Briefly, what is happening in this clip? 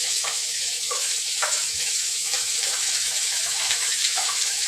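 Marinated pork sizzling in a hot oiled wok while it is stirred with a wooden spatula, the spatula scraping and knocking against the pan now and then.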